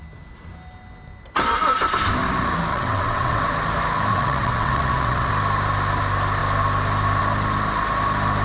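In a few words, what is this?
car engine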